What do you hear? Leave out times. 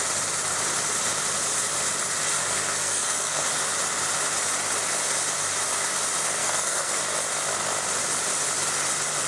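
BK 117 rescue helicopter standing on the ground with its twin turbine engines and main rotor running, a steady loud whine and rotor hum that holds the same pitch throughout, before lift-off.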